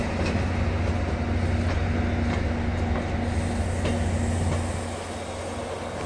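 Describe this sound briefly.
Train running past.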